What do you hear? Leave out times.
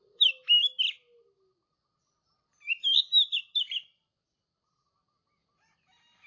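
A young sooty-headed bulbul singing.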